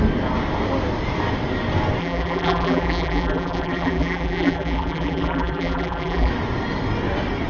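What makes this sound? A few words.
racquetball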